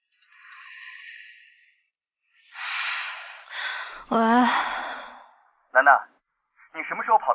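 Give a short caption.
A woman's drowsy sighs and breaths.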